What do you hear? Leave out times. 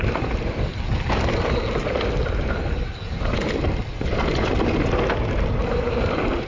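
Mountain bike riding fast down a dirt and gravel trail: a steady rush of tyre and wind noise with frequent rattles and knocks from the bike over bumps.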